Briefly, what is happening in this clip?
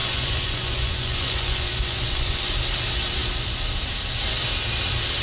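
Aerosol spray can hissing continuously.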